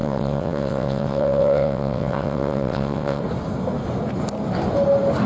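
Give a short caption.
Freight train wagons rolling past with a steady rumble and clacking over the rail joints, with several brief wheel squeals.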